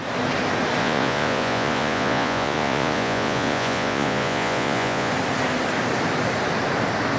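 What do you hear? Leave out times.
Steady, even background din of a large glass-roofed shopping mall atrium, a hiss-like wash of distant crowd and ventilation noise with no distinct voices or events.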